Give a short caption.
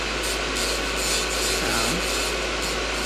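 Gel-coated fingernails being filed: a steady rasping rub, with the even hum of a motor under it.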